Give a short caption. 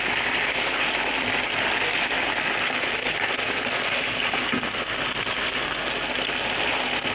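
Chicken pieces frying in hot oil in a pan: a steady sizzle with scattered small pops and clicks, stirred now and then with a wooden spatula.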